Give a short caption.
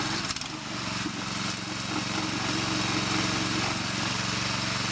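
Homemade backhoe's small 6-horsepower single-cylinder gas engine running steadily, driving the hydraulic pump while the control valve is worked.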